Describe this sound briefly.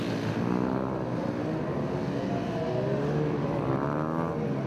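Honda CB250R's single-cylinder engine revving up and down in quick repeated bursts of throttle as the motorcycle swings through tight turns around cones.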